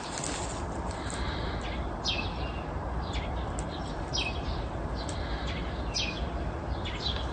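A bird chirping repeatedly outdoors: short falling chirps about once a second over a steady low background rumble.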